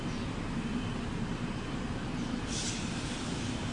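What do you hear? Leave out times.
Steady low machine drone of a wood-door spray-coating line, its centrifugal exhaust fan and conveyor running.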